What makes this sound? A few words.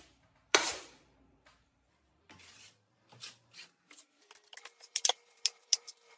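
mud knife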